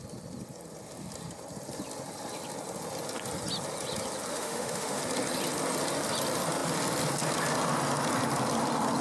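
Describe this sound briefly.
1/24th scale model of a New Zealand Railways Da class diesel locomotive and its carriages running on garden-railway track, a steady rumble with faint wheel clicks.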